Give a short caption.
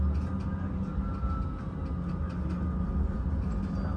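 Tram running slowly along street track, heard from inside the driver's cab: a steady low rumble with faint steady whining tones above it.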